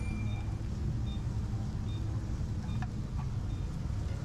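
Steady low rumble under the hiss of food sizzling on a hot cast-iron serving plate. Several short high beeps come and go, and there is a light metal clink about three seconds in.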